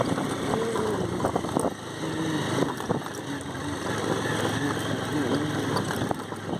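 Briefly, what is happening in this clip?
Motorcycle engine running as the bike is ridden over a rough dirt track, with many short knocks and rattles from the bumps over a constant noisy rush.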